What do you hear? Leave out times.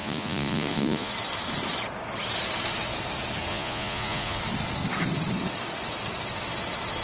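Wind buffeting the microphone in uneven gusts of low rumble, under a steady thin high-pitched whine.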